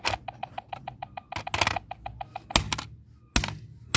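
A broken toy walkie-talkie's speaker glitching in a rapid, even train of clicks, several a second, then sharp blows of a steel claw hammer striking the plastic walkie-talkie on concrete, three loud ones in the second half.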